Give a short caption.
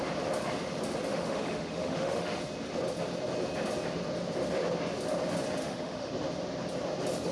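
Cabin running noise of a Korail Nuriro electric multiple unit at speed: a steady rumble and hum with scattered clicks from the wheels on the track.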